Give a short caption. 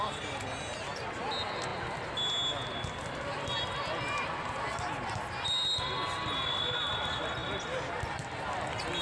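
Indoor volleyball hall with many matches at once: a dense echoing babble of players' and spectators' voices. Volleyballs thud sharply again and again, and short high sneaker squeaks come off the court.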